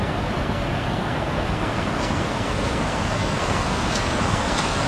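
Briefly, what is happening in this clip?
A river in full spate, the River Okement, making a steady rush of fast-flowing water.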